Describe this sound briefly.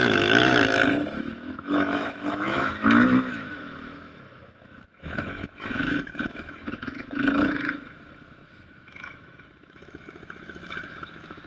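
KTM off-road motorcycle engine being ridden, revving up and dropping back again and again, with loud surges of throttle several times.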